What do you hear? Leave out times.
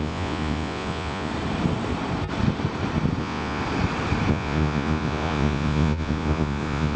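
Wind buffeting the microphone in a steady low rumble, over the engines and rushing bow wash of the fast workboat SC Amethyst passing at speed.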